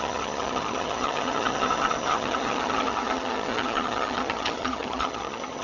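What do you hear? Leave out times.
Drill press running, its 3/4-inch Forstner bit boring into a hardwood block.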